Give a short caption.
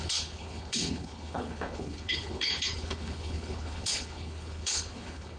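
About ten sharp metallic clanks and clinks at irregular intervals, several ringing briefly, from metal tools and parts being handled during repair work, over a steady low hum.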